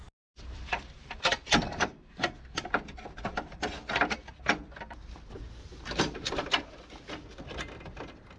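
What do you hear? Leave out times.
Hand-tool and parts-handling noise in a car engine bay: irregular clicks, knocks and scraping as the accessory-belt tensioner pulley is loosened and a small cover is worked free.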